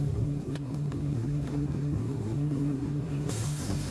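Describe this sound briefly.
Scania L94UB city bus running, heard from inside the cabin: a steady engine drone with a pulsing low hum and scattered rattles.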